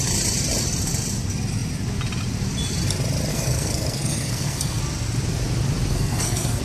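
Steady low rumble of motor vehicles running nearby, with a few faint light clicks.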